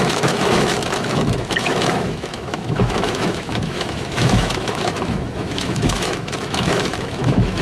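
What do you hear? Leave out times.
Heavy wind-driven rain of a severe squall line pelting a vehicle's glass, heard from inside.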